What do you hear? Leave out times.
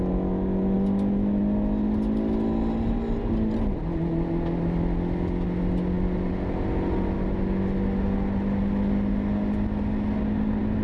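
MG ZR's engine at racing speed, heard from inside the cabin. The revs climb and drop with the gears.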